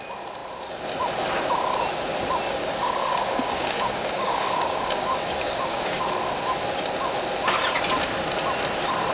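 Outdoor bush ambience with a bird repeating a short call about twice a second over a steady hiss, which gets louder about a second in.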